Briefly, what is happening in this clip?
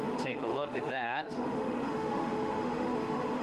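Steady machine drone of a CO2 laser engraver setup running a test burn, dominated by the water chiller, which is kind of loud, with the air assist and exhaust fan.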